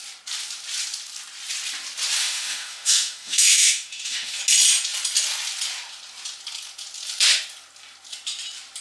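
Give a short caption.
Clear plastic wrapping crinkling and rustling in irregular bursts as a part is unwrapped by hand.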